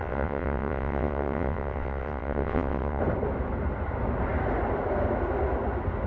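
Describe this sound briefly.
Running noise of a Keio 5000 series electric train at speed, heard from inside a car through the window glass.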